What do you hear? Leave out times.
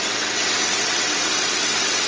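Handheld rotary carving tools running steadily while their fine bits grind and engrave white nephrite jade.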